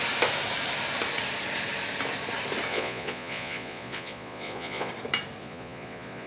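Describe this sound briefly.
Balsamic vinegar sizzling in a hot stainless steel pan of sautéed shallots and cranberries as it is deglazed.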